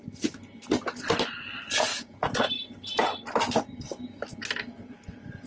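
Irregular sharp clicks, taps and knocks from the plastic case and internal parts of a V-Guard voltage stabilizer being handled by hand.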